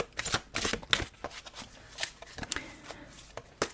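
Enchanted Map Oracle cards shuffled by hand: soft, irregular clicks and slaps of card on card, busiest in the first second or so, then sparser.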